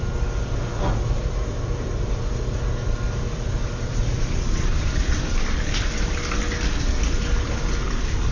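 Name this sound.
boiler blowdown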